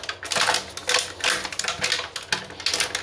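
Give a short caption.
Irregular runs of sharp clicks and taps as hands work small hard parts at a toilet's floor drain flange.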